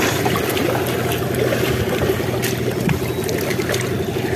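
Small waves lapping and splashing against a small outrigger boat's hull and bamboo outrigger, under a faint steady hum. Two light knocks, one just after the start and one about two and a half seconds in.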